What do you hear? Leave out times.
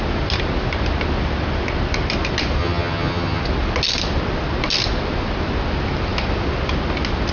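Hand ratchet clicking in a few short bursts as it is swung back and forth on the bolts of a motorcycle cylinder head, between scattered light clicks of metal tools.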